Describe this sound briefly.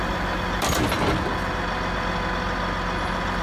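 Heavy truck's diesel engine running steadily at an even pitch.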